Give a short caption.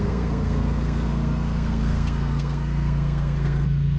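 Bad Boy ZT Elite zero-turn mower's engine running steadily at mowing speed, with its cutting deck working the grass. The sound is loud and even throughout.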